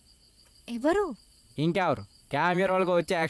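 Crickets chirping steadily in a thin, high, continuous trill, under a man's voice in short, drawn-out phrases whose pitch bends up and down.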